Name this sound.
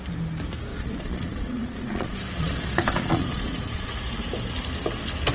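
frying food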